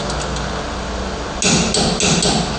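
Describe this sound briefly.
Ratchet-head torque wrench clicking while tightening the outer radius rod mounting nuts to specification on a Polaris RZR 200 EFI's rear bearing carrier. There are two short runs of metallic clicks, one for each fastener.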